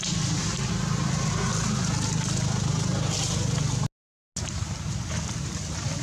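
A steady low rumble, like a motor running in the background, with a few faint clicks; the sound cuts out completely for about half a second around four seconds in.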